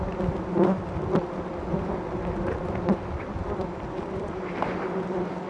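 A swarm of black flies and mosquitoes buzzing steadily around a person, broken by a few short, sharp ticks.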